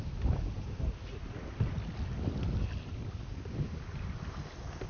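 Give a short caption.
Wind buffeting the microphone in uneven gusts over the steady rush of a shallow, fast river running over stones.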